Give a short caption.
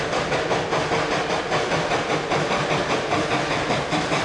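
Steam locomotive No. 190, a USATC 2-8-2, working steadily with quick, even exhaust chuffs and hiss, growing louder as it approaches.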